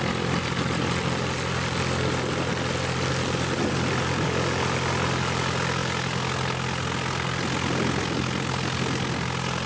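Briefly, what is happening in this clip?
Beagle Pup light aircraft's piston engine and propeller running at low taxiing power.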